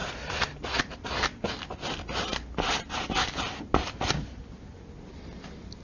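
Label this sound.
rubbing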